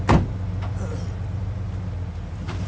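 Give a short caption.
Van engine idling with a low, steady hum.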